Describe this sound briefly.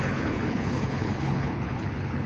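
Road traffic.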